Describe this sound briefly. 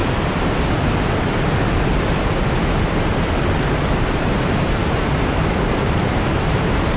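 Water rushing down a stepped concrete spillway cascade in full spring flow: a loud, steady, even rush with no pitch.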